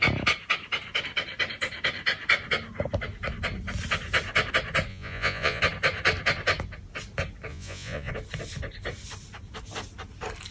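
A Shiba Inu panting quickly and steadily with its mouth open, the breaths growing softer in the last few seconds.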